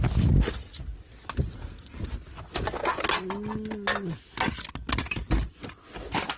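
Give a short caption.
Rummaging and handling noise: irregular clinks, rattles and rustles of loose items being dug through, likely while searching the car for a zip tie.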